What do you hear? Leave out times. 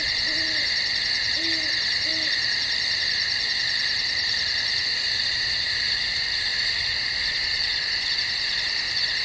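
Night insect chorus of steady, shrill trilling.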